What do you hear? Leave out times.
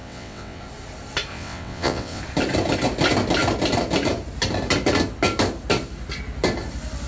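A metal ladle repeatedly strikes and scrapes against a wok while rice is stir-fried, in rapid, uneven clangs with the rasp of the rice being tossed between them.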